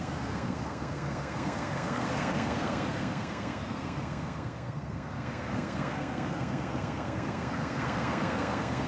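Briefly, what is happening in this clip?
Surf washing ashore.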